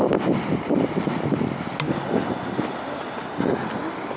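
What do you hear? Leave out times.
Wind buffeting a handheld phone's microphone outdoors.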